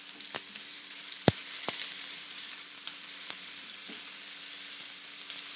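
Chopped onion frying in oil in a non-stick pan, a steady sizzle, while a silicone spatula stirs it with a few sharp clicks against the pan, the loudest about one and a half seconds in.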